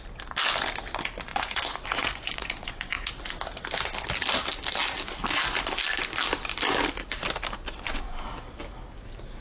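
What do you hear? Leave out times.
A Pokémon Sword & Shield booster pack's foil wrapper crinkling and being torn open.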